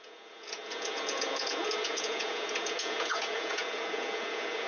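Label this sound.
angle grinder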